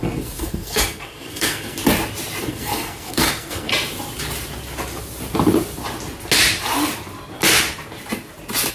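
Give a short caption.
Cardboard laptop box being handled and pried open by hand: a run of scattered scrapes, rustles and clicks.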